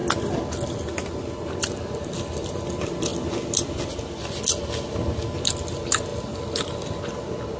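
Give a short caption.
A person chewing a mouthful of rice and beef, close up, with irregular sharp wet mouth clicks.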